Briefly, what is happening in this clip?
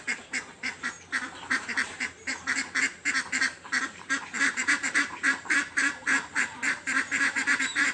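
A flock of domestic ducks quacking continuously in rapid, overlapping calls, louder in stretches.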